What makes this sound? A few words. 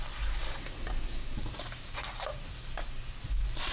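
handling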